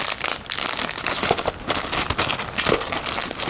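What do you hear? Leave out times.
Crinkling and rustling plastic packaging of sleeved trading-card booster packs being handled and shuffled in a box, with a few sharp clicks as packs knock together.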